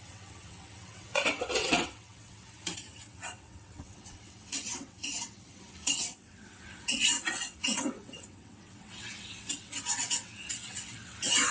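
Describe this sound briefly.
Metal spatula scraping and clanking against a kadai as leafy greens are stir-fried, with the oil sizzling.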